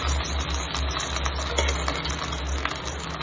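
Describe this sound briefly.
Boiled mutton pieces and their cooking water sizzling in a pan with fried shallots and garlic while a steel spoon stirs them.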